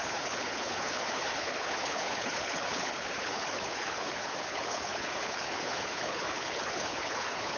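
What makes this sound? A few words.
river water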